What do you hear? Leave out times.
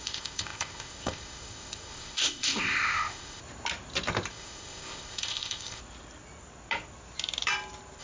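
Cylinder head bolts being tightened with a ratchet-head torque wrench: scattered ratchet clicks and the metallic clink of the socket being set on and taken off the bolts.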